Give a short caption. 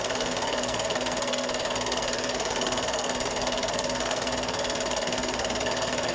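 Steady mechanical whir and hum over a constant hiss, unchanging throughout, with no sound of the race itself.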